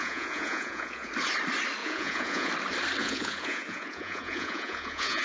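Water splashing and sloshing as a large animal breaks the surface right beside a kayak, with several louder splashes.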